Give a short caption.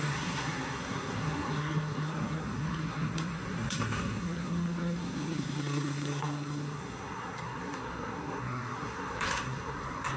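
A metal tool scraping and clicking against an aluminium pressure-cooker lid.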